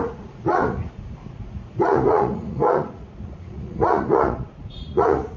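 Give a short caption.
German Shepherd dogs barking repeatedly, about nine barks in clusters of two or three.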